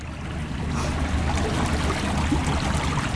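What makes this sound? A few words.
water waves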